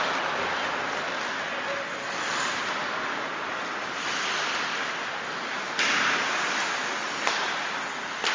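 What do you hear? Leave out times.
Ice hockey play on the rink: skates scraping and carving the ice in repeated swells.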